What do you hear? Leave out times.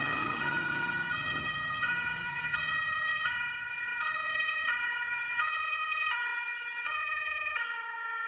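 Road traffic and an engine running close by.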